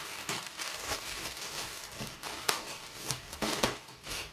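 Clear plastic poly bag crinkling as a folded garment inside it is handled and unwrapped, in short irregular rustles with a few sharper ones.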